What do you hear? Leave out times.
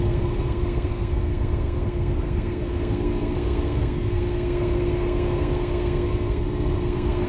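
2007 Honda VFR motorcycle's V4 engine running at a steady pitch while riding, over a constant low rumble of wind on the microphone.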